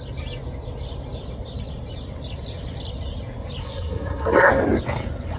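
A dog barks once, sharply, just under four and a half seconds in, over faint bird chirping.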